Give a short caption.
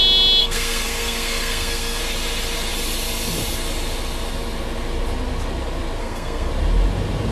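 MAN Lion's City 12C hybrid bus with a Voith automatic gearbox.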